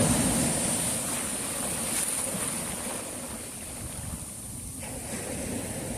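Sea surf washing on the beach as a steady rush. It is loudest near the start and eases off about halfway through.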